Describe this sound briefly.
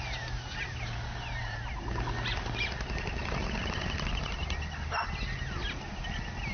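Bush ambience of birds calling, with many short chirps and whistles.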